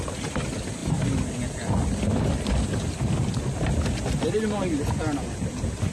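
Wind buffeting the microphone in a low, steady rumble, with irregular thuds from footsteps on a floating plastic cube dock and a few brief voices.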